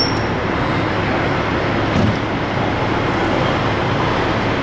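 Steady outdoor background noise with a single sharp knock a little over one and a half seconds in.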